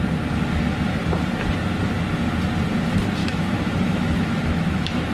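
Kitchen extractor hood fan running steadily, with a few faint light ticks.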